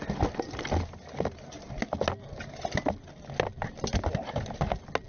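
Irregular, rapid knocks and clanks of weapons striking wooden shields, helmets and plate armour in a close melee.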